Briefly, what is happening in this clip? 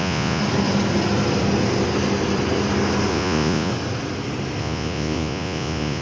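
Diesel truck engine running on the move, heard from inside the cab along with road noise.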